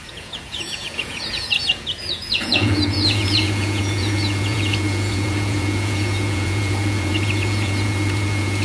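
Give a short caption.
Young bantam chicks peeping: many short, high, falling peeps in quick runs.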